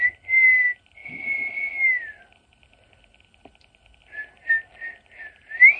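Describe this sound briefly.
A person whistling a tune through pursed lips, in two phrases. Each phrase is a run of short notes ending in a long held note that slides down in pitch.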